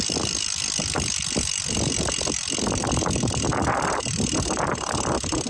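Mavic wheel on a road bike spun by hand: a run of irregular clicks and knocks with a noisy rush, busier and louder in the second half.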